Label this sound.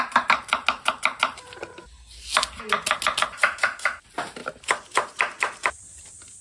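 knife chopping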